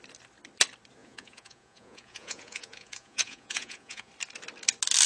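Plastic gear mechanism of a Transformers Voyager Blackout toy clicking as its lever is pressed to spin the propeller and the attached Scorponok's pincers. Scattered sharp clicks, one louder about half a second in, running into a rapid clatter near the end.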